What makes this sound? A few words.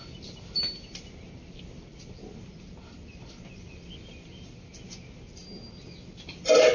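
metal clinking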